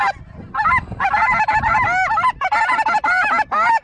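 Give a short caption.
A large flock of snow geese calling: a dense, continuous chorus of many overlapping high-pitched honks and yelps, broken by a few brief gaps.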